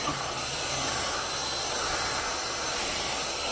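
Hand-held hair dryer running steadily, an even, constant hiss of blown air.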